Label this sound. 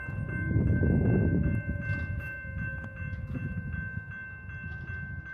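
crossing bell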